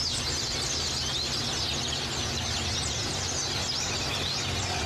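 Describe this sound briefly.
A flock of white-eyes (Zosterops, pleci) chirping and singing together in a dense, continuous chatter of quick high notes.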